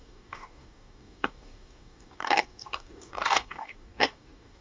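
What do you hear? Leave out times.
Sea grapes (Caulerpa racemosa) and flying fish roe popping and crunching as they are bitten and chewed close to the microphone.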